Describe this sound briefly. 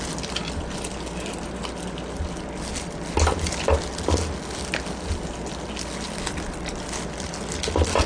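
Close-miked eating sounds: chewing and crackly crunching of fried chicken, with scattered clicks and rustles.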